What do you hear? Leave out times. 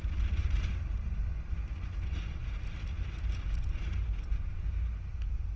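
A car driving slowly along a paved road, heard from just outside the car by its front wheel: a steady low rumble of tyres and wind buffeting the microphone, with a hiss that swells and fades.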